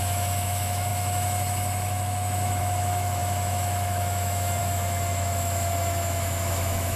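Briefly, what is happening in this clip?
Alsthom diesel-electric locomotive standing and running, a steady low engine rumble.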